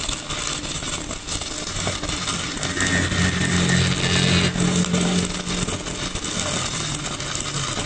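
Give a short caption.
Stick (arc) welding.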